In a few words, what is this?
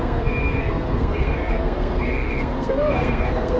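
reversing alarm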